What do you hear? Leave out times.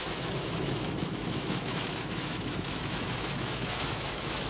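Intense rain pelting steadily on the car's roof and windshield, heard from inside the moving car.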